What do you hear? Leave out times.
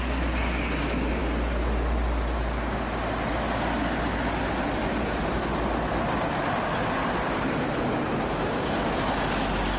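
Heavy diesel trucks driving past close by on a highway: engines running, with tyre and road noise.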